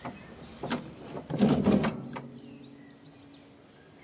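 Blade engagement lever and deck linkage of a Westwood lawn tractor worked by hand: a few metallic clicks, then a louder sliding clunk about two seconds in. The deck is pulled back, tensioning the drive belt to engage the blades.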